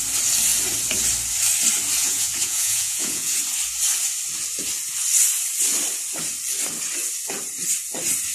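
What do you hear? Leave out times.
Masala paste frying in hot oil in a clay pot, a wooden spoon scraping and stirring it through onions and green chillies.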